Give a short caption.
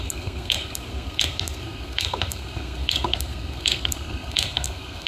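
Motorcycle front brake lever being pumped over and over to bleed air out of a freshly rebuilt, still-soft master cylinder.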